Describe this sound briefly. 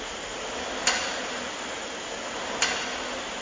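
Ski ergometer in use for double-poling: its air flywheel gives a steady whoosh.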